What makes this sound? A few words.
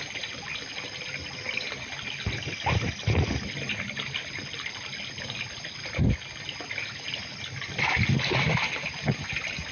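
water splashing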